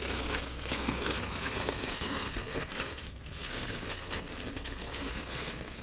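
Clear plastic bag crinkling and rustling as hands handle it, with a brief lull about halfway through.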